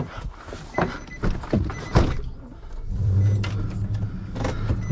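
Pickup truck door and cab knocking and clunking as someone climbs into the driver's seat, then the truck's engine running with a steady low hum from about three seconds in.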